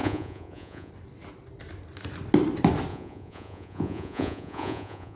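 Cardboard box being opened by hand: packing tape worked loose and flaps pulled open, with scraping and rustling cardboard and two louder knocks about two and a half seconds in.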